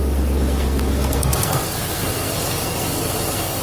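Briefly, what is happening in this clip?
Car engine idling just after being started, steady and even.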